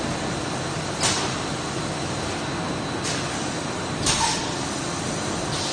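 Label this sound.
blow molding machine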